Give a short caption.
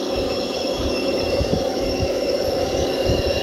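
Electric motor and gearbox of an RC truck whining steadily while towing another RC car.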